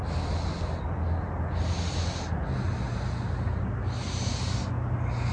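Soft breaths close to the microphone, swelling and fading every second or two, over a steady outdoor hiss and low rumble.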